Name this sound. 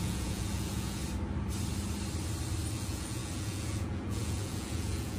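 compressed air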